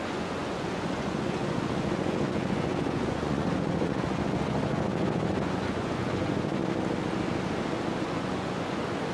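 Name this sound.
ocean waves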